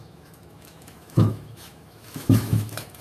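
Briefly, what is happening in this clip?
Unpacking a small electric surface water pump: cardboard packaging and a plastic bag rustling and crinkling as the pump is pulled out, with a few sharp knocks as things are set down on the wooden bench.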